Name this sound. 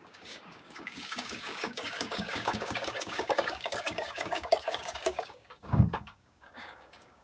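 pouring water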